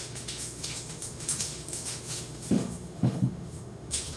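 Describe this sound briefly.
Packaging of mini ice cream bars crinkling and rustling in irregular bursts as the bars are unwrapped by hand.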